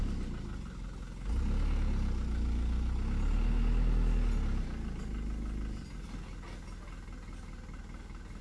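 Small cab-over truck's engine running, louder for a few seconds, then dropping to a quieter steady idle about six seconds in.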